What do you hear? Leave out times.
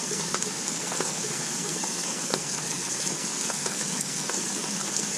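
Steady rain falling, a constant hiss of many small drops.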